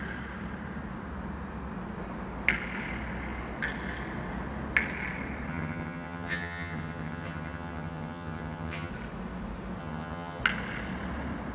echoes under Krieau U-Bahn station, Vienna
testing the reverberation of the concrete space under the Krieau U-Bahn station
Vienna, Austria, 17 August